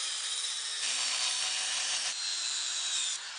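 Angle grinder cutting through the steel brake backing plate on a rear axle shaft: a steady, harsh grinding with a faint high whine. The sound changes abruptly about half a second in and again past halfway, and the cutting stops shortly before the end.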